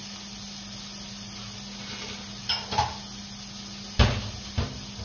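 Diced bacon sizzling in olive oil in a frying pan, a steady hiss. A few short knocks of kitchen clatter come around the middle and toward the end, the loudest about four seconds in.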